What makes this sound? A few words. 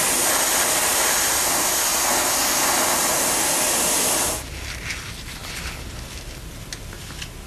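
spray paint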